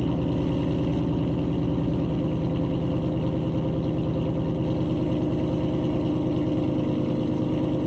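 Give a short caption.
Chevrolet Camaro SS's LS1 5.7-litre V8 idling steadily through a catless exhaust: stock manifolds into a single SLP resonator split into dual tips.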